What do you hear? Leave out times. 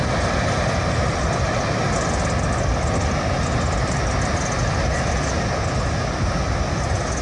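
Steady rumble and hiss of a vehicle underway, even throughout with no distinct knocks or changes in pitch.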